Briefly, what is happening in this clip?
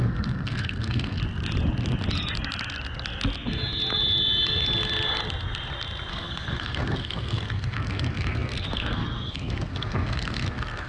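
Wind buffeting a motorcycle rider's microphone on the move: a loud, steady low rumble with scattered ticks.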